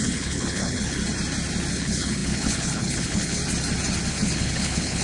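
An engine idling steadily, a continuous low running hum with no change in speed.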